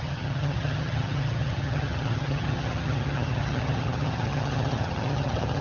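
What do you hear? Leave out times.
Two diesel-electric freight locomotives working hard up a grade at the head of a log train.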